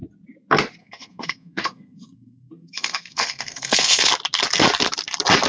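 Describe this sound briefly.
A few light clicks and taps.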